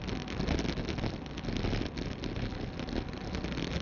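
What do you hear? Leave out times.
Wind buffeting the microphone of a camera mounted on a road bicycle riding at about 20 mph, with road and tyre rumble and constant crackling rattle.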